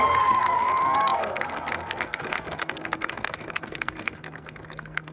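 A marching band's winds holding a loud final chord, which cuts off about one and a half seconds in. The crowd applauds and cheers over it, and the clapping carries on and thins out after the chord ends.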